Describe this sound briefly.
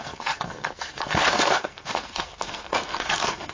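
Wrapped tea sachets crinkling and rustling as they are pulled out of a cardboard box and handled.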